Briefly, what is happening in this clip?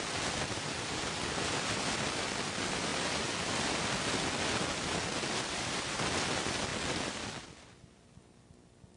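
Loud, steady hiss of static-like noise.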